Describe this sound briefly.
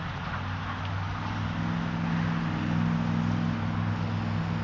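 A distant engine drone: a low hum made of several steady tones.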